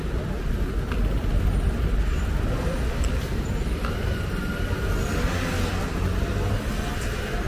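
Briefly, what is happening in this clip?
Busy city street ambience: a steady low rumble with a faint murmur of people's voices.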